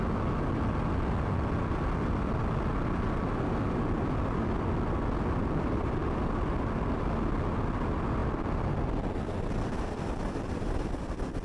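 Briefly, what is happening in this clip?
Yamaha FZ-09's three-cylinder engine running hard at highway speed, under heavy wind rush.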